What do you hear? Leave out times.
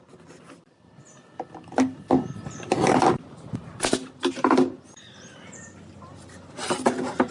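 Pneumatic brad nailer firing nails into the mitred corners of a wooden frame: several sharp shots, with short pauses between them.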